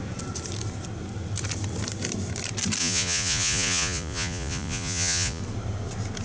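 A paper packet of hot cocoa mix crinkling and tearing as it is handled and torn open. It is a rapid crackle that starts about one and a half seconds in, is loudest and densest around three to four seconds, and stops near five and a half seconds.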